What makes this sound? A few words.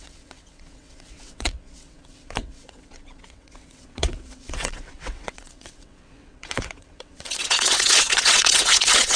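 foil wrapper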